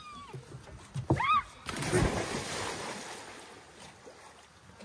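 Two short, excited shouts, then about two seconds in a loud splash as people jump off a dock into a lake, the churned water washing and settling as it fades.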